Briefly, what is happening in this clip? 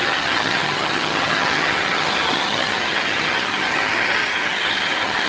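LMS Stanier Black 5 4-6-0 steam locomotive venting steam low down in a loud, steady hiss that never lets up, with no exhaust beats. The steam cloud engulfs the microphone.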